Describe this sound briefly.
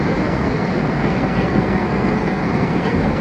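Steady road and engine noise heard inside a car cabin cruising at about 90 km/h on an expressway.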